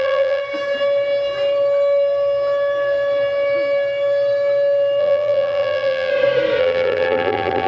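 Recorded air-raid siren played over the hall's sound system: one long wail that holds a steady pitch for about six seconds, then winds down, falling in pitch over the last few seconds.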